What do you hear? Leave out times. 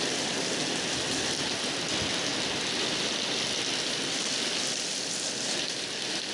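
Heavy typhoon rain pouring steadily onto pavement and the street, with strong wind blowing through it.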